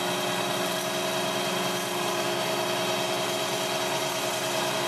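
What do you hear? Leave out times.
Marvel 81A10 automatic-feed vertical bandsaw running under power on a test run: a steady machine whine made of several tones over a hiss.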